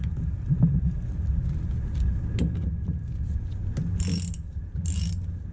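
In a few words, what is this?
ratchet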